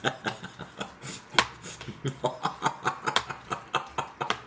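A man laughing in a long run of short, breathy bursts, several a second.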